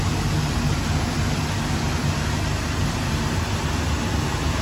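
Gas stove burner running under a wok of noodles, a steady low rushing noise with no breaks.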